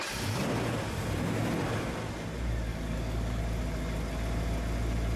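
1960 Chevrolet Impala's 348 cubic-inch V8 starting. It fires up suddenly, runs fast and loud for about two and a half seconds, then settles into a steady idle.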